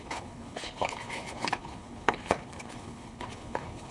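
Light clicks and taps of a jointed fishing lure and its treble hooks being laid into a cardboard lure box, followed by cardboard lure boxes being handled. The two sharpest clicks come about two and a half seconds in.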